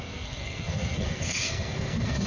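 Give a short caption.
Multiple-unit passenger train passing close by at a level crossing.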